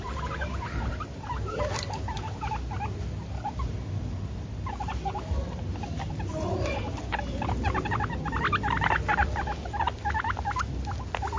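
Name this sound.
guinea pig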